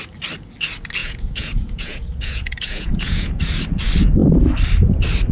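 Rust-Oleum camouflage spray paint can hissing in short, quick bursts, about three a second. Wind gusts rumble on the microphone from about a third of the way in, loudest just past the middle.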